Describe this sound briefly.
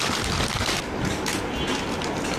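Plastic snack packets and foil wrappers crinkling and rustling as they are handled, in irregular crackles.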